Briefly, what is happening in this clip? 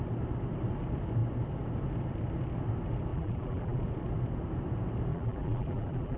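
Steady in-cabin noise of a car cruising at highway speed: tyre and road rumble with a low engine drone, holding even.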